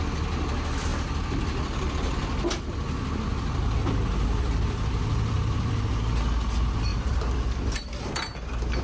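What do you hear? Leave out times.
Dump truck's diesel engine idling steadily, with scattered knocks and clatter of wooden debris and junk being shovelled and thrown into its bed.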